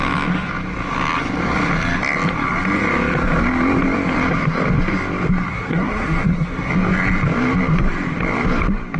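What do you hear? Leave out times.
Dirt bike engine heard from on the bike, revving up and down hard as the rider works the throttle around the track.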